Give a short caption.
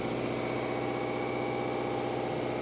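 An engine running steadily aboard a boat, a constant humming drone with a fine rapid pulse.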